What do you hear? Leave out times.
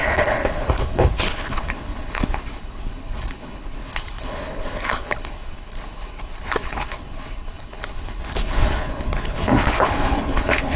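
Foam adhesive dots being peeled off a clear plastic backing sheet and stuck onto a card-stock label, with scattered crinkles, small tearing sounds and ticks.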